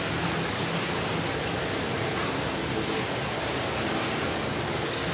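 Hot tub water rushing steadily, an even hiss with a faint low hum beneath it.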